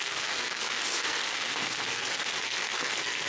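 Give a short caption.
Steady sizzling hiss with scattered pops and crackles, in several cuts.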